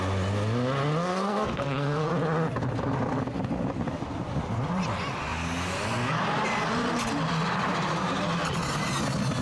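Škoda Fabia R5 rally car's 1.6-litre turbocharged four-cylinder engine revving hard as it drives a tight stage section. Its pitch rises through the gears and drops several times, with a few sharp pops along the way.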